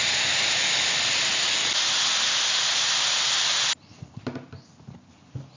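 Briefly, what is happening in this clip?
Next-generation Dyson Airwrap blowing hot air through its curling barrel: a steady rush of air with a thin, high whine from its motor.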